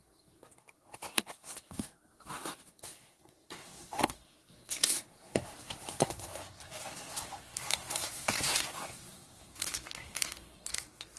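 Packing tape on a cardboard box being slit with a blade and torn open, with the cardboard flaps scraping and rustling, in many short, irregular rustles; a plastic bag crinkles near the end.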